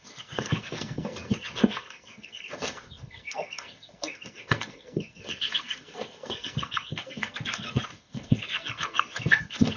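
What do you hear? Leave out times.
Young broiler chickens clucking and peeping throughout, with frequent sharp taps and rustles as they peck feed from a plastic pan feeder and shuffle in straw.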